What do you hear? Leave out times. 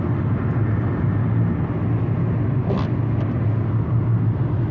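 Steady road noise inside a car's cabin at highway speed.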